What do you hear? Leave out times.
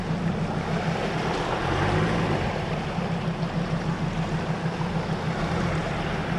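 A tow vehicle's engine running steadily as it pulls a boat on its trailer out of the water and up a sand beach on a long tow strap.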